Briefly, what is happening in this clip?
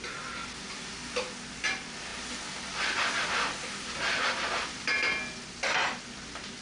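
Sliced peppers and mushrooms sizzling in a frying pan while a utensil stirs and scrapes them.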